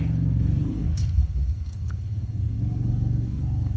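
A cat purring close by: a low, rapidly pulsing purr that swells and eases in phases with its breathing.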